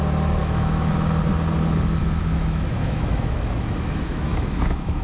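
Yamaha motorcycle engine running on the move, a steady engine tone under wind and road noise; the engine tone drops away about halfway through, leaving rumble and wind.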